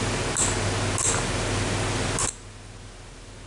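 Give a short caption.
Steady hiss with a low hum: the background noise of a cheap unbranded USB sound card recording a lavalier mic, with the gain boosted by its AGC setting.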